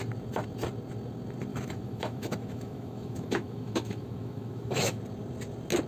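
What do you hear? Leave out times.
Cleaver-style kitchen knife chopping a peeled potato on a plastic cutting board.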